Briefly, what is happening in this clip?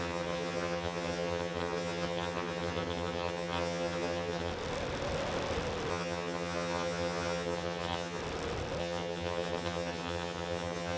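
Motorcycle engine running steadily at road speed, mixed with wind and road noise.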